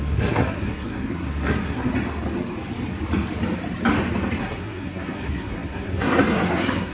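A long-handled ladle stirring thick chickpea curry in a large aluminium pot: a few separate sloshing, scraping strokes against the pot. Under them a low steady rumble fades out about two and a half seconds in.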